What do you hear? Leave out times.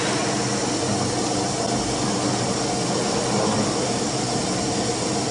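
Steady whooshing machine noise with a steady hum from a CNC router's machinery running during its automatic tool-length measurement at the tool setter, with a few faint soft knocks.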